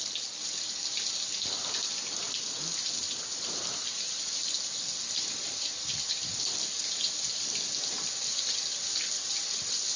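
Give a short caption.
Garden hose spray nozzle spraying a steady stream of water onto a gas grill's metal lid and control panel, with water splattering off the metal and dripping.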